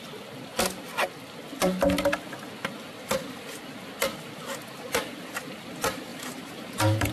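Repeated sharp strikes of a hand tool, about one a second and unevenly spaced, a few coming in quick runs of two or three, some followed by a short low tone.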